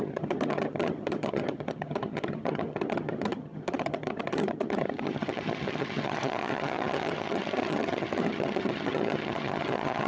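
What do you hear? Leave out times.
Fireworks display: bangs and crackles follow one another rapidly without pause.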